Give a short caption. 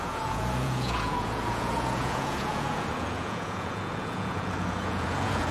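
Croydon Tramlink Bombardier CR4000 tram running past close by on street track: a rolling noise swells and a whine slowly falls in pitch as it goes, with a few sharp clacks. Road traffic follows.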